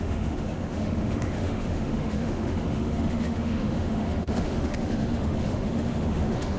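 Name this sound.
bus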